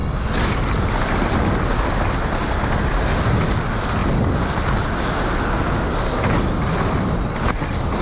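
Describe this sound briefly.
Wind rushing over a GoPro action camera's microphone on a downhill mountain bike ridden fast, with tyres running over dirt and the bike rattling and knocking over rough ground.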